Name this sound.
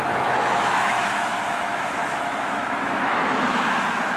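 siren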